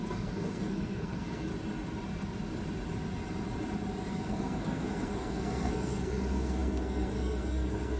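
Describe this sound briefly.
Empty coal train of hopper cars rolling past a grade crossing, wheels rumbling on the rails.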